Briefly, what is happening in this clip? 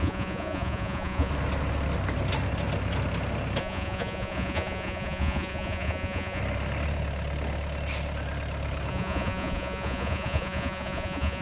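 Small Thaco dump truck's diesel engine running steadily at low revs as it manoeuvres on dirt.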